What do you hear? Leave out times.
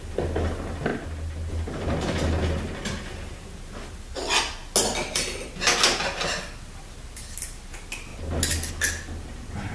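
Steel internal parts of an Aisin AW450-43LE automatic transmission clinking and clattering as they are handled during teardown: washers and planetary gear-set pieces knocking against each other and the bench. The clinks come in irregular clusters.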